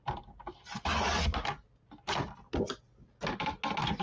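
CraftEmotions paper trimmer cutting cardstock: a scraping slice about a second in, when the cutting head is drawn along its rail, with clicks and paper rustle before and after as the sheet is set against the guide.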